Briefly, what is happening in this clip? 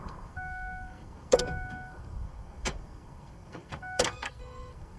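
Ford E-series van's warning chime beeping in repeated runs.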